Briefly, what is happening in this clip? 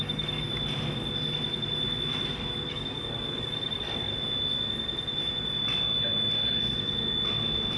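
A steady, unchanging high-pitched tone, with a low hum and room noise beneath it.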